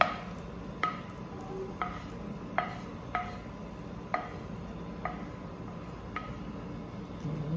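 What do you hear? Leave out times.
Mashed potato being scraped with a wooden spatula out of a pan into a glass baking dish.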